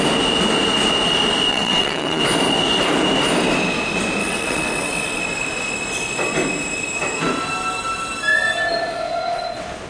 005-NYC subway platform, subway arriving
New-York, Train, Subway, Foley, Field-Recording, Metro, Arrive